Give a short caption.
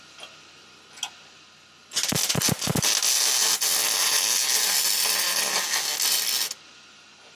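MIG welder arc on sheet steel: a few stuttering starts.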